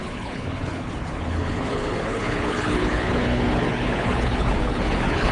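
Street traffic, with a motor vehicle's engine running close by and getting steadily louder.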